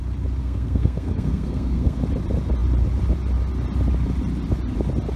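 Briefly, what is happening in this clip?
Tohatsu outboard motor running with the boat under way, with wind buffeting the microphone and water rushing past the hull.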